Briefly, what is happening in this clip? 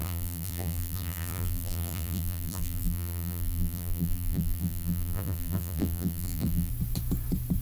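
A small ink pad dabbed again and again onto a clear stamp mounted on an acrylic block.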